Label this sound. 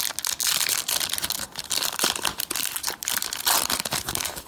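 card pack wrapper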